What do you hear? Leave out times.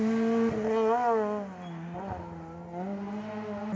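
A competition car's engine being driven hard up a mountain road, revving up and dropping in pitch again and again through gear changes.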